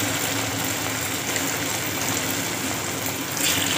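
Wheat-flour batter fritters (gulgule) deep-frying in hot ghee in a kadai, with a steady sizzle and bubbling. The sizzle grows louder near the end as another spoonful of batter goes into the ghee.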